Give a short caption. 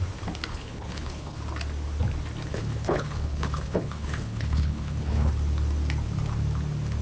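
Scattered small clicks and taps.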